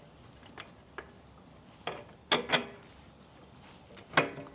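About half a dozen light, scattered metallic clicks and clinks as the pivot bolt of an Aprilia Tuareg 660's rear suspension linkage is worked out of its bore by hand.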